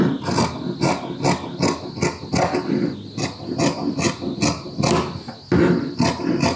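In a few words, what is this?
scissors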